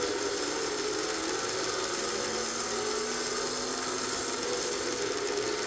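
Recorded stock-car engine sound of a race car lapping at speed, played back as part of a Hot Wheels Legends to Life diecast action set: a steady buzzing drone whose pitch wavers slowly.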